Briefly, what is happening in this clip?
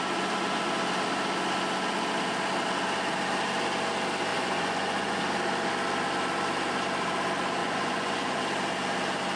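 Tub grinder's 650-plus-horsepower Cummins diesel engine running steadily.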